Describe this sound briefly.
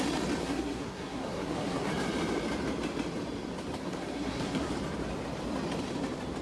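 Freight train passing.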